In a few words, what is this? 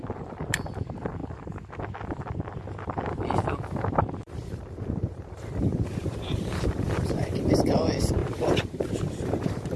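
wind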